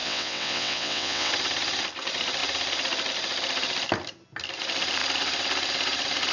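Juki DDL-900B industrial lockstitch sewing machine running steadily, stitching three layers of cotton through a gathering foot; it stops briefly about two-thirds of the way through, then starts sewing again.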